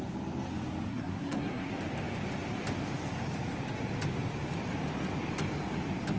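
Street traffic heard from a moving bicycle among motorbikes: a steady, dense rumble with scattered sharp clicks.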